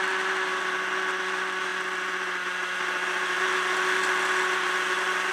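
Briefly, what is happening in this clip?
Multiplex EasyStar RC plane's electric motor and propeller whining steadily, recorded aboard the plane.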